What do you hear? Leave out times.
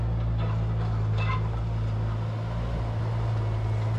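ASV RT-60 compact track loader's diesel engine idling steadily, with a few faint clinks over the hum.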